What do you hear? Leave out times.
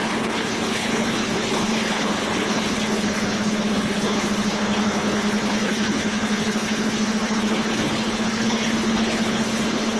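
Motorcycle engine running at a steady cruise under heavy wind rush on the bike-mounted microphone.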